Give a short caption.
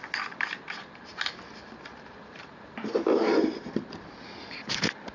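Handling sounds as an external microphone is fitted onto an Andoer 4K camcorder's mount.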